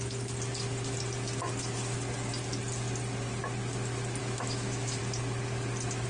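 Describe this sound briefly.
Sliced garlic sizzling in hot cooking oil in a pot, stirred with a wooden spatula that clicks against the pan now and then, over the steady hum of a kitchen fan.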